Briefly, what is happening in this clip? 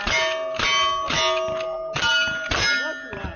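Lever-action rifle fired rapidly at steel targets.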